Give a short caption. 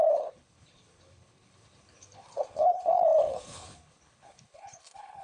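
Spotted dove (tekukur) cooing, a female by the uploader's account.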